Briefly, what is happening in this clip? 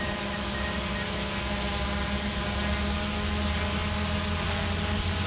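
DJI Mavic 2 Zoom quadcopter hovering close by, its four propellers giving a steady multi-pitched buzzing whine.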